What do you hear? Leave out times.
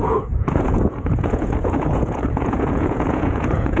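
Mountain bike riding down a rough trail: continuous rumble and irregular rattling and knocking of the bike over the ground, with wind buffeting on the camera microphone.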